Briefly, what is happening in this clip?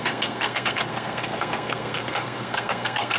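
Computer keyboard keys tapped in an uneven run of keystrokes as a password is typed.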